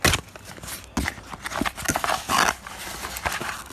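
Cardboard box and packaging being handled and opened: one sharp tap just after the start, then scattered clicks and a stretch of cardboard and foam rustling.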